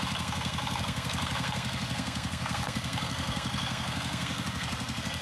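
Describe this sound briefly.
Công nông two-wheel tractor's single-cylinder diesel engine running steadily with a fast, even chugging as it hauls a trailer loaded with sacks.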